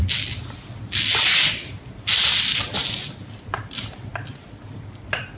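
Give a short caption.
Adhesive lint roller rolled across a foam puzzle mat, its sticky tape tearing off the foam in noisy strokes.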